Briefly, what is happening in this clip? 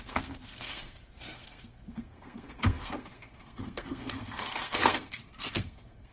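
Trading card box and packs being opened by hand: wrappers crinkling and tearing in irregular bursts, with small clicks and knocks from handling the cards.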